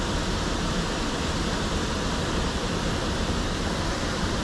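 Steady rushing of flowing water, an even unbroken hiss that holds at one level throughout.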